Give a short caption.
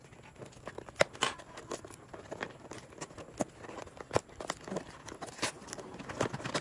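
Cardboard and paper packaging being handled by hand: scattered taps, scrapes and clicks as a small cardboard box is lifted out and its flap opened.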